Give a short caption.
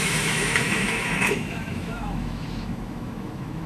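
Long drag on a dripping atomizer on a vape mod.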